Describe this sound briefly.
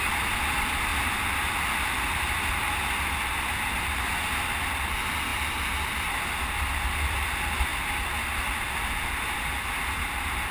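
Wind rushing over a helmet-mounted GoPro HD Hero camera's microphone while riding a road bike at speed: a steady rush with a gusting low rumble.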